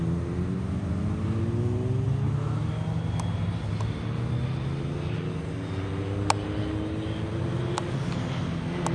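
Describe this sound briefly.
Car engine and road rumble heard from inside a moving car.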